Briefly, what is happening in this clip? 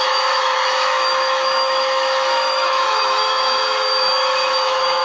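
Bissell bagless upright vacuum cleaner running on carpet: a loud, steady motor whine over a rushing airflow hiss, unchanging throughout.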